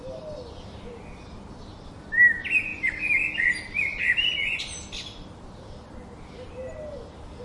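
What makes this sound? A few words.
budgerigar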